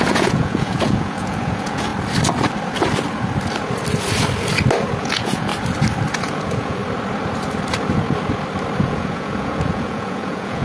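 Cardboard firecracker boxes and a plastic-wrapped firecracker string being handled on a tiled floor: rustling, scraping and a few sharp clicks, the loudest about four and a half seconds in, over a steady background noise.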